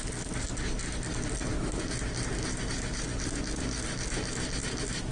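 Round foam ink blending tool rubbed over paper and the edges of sticky notes, a faint, continuous scratchy rubbing.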